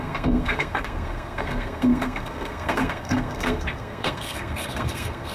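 A kitten playing: paws and claws patting, scuffing and scrabbling at a toy wand on a towel, making scattered soft taps and clicks, with one sharper click about four seconds in.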